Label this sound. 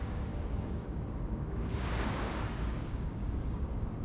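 ocean waves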